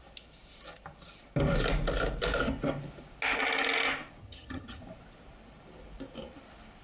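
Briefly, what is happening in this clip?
A small plastic reagent bottle handled on a bench.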